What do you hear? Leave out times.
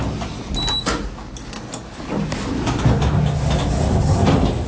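Sliding doors of a 2009 Ennis Lifts passenger lift running, with the hum of the door motor and rattling panels, in two movements.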